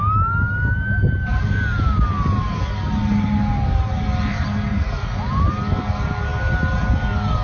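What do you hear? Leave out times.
Emergency-vehicle siren wailing in slow cycles, each one rising quickly to a high note, holding it.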